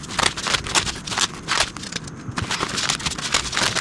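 Polyester peel ply being peeled off a cured epoxy fiberglass layup: an irregular run of short crackling rips, several a second, as the fabric pulls free of the resin.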